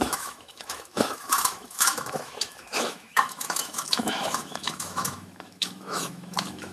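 People eating rice and fish curry with their hands from steel plates: fingers mixing and scraping rice against the metal, with chewing and lip-smacking, a run of irregular clicks and smacks.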